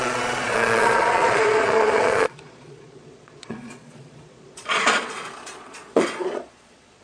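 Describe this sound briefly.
Hand-held immersion blender running in a pot of milky rice pudding mixture.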